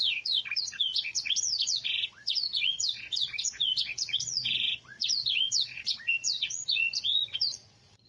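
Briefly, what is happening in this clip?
Young domestic canary singing loudly: a long, fast run of quick sweeping chirps and trills.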